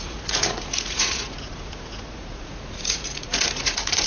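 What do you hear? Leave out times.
Plastic model-kit sprues being handled and shuffled in their cardboard box.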